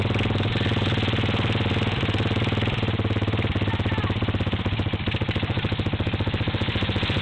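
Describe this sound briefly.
ATV (quad bike) engines running loudly and steadily, with little change in pitch, as the quads churn through mud and water.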